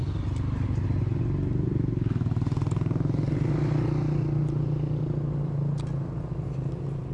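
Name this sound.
vehicle engine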